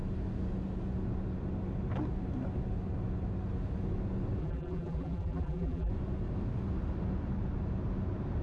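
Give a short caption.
Steady road noise inside a moving car at speed.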